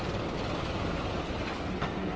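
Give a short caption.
BR Class 25 diesel locomotive D7535 approaching and passing, its Sulzer six-cylinder engine running with a steady low note that grows louder as it nears. As it and its coaches go by, the wheels click over the rail joints.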